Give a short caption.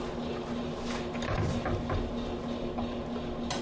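Light, scattered knocks and clunks, about five, as a front strut and coil-spring assembly is handled and pushed up into the wheel well against the strut tower, over a faint steady hum.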